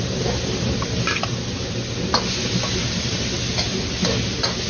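Metal spatula and ladle knocking and scraping against a wok while stir-frying, a few scattered clicks over a steady low hum and hiss.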